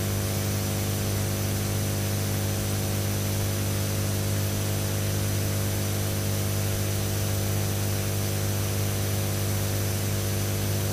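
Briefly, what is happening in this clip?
Steady electrical mains hum with a constant hiss and nothing else: the empty soundtrack of a silent-film transfer.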